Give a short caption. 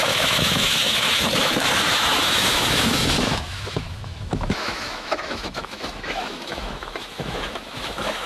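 Footsteps crunching in snow and a plastic sled scraping over the snow.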